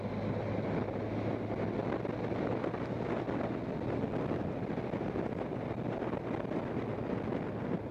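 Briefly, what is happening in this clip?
Honda Crosstourer's V4 engine running steadily at cruising speed, mixed with heavy wind noise on the bike-mounted microphone.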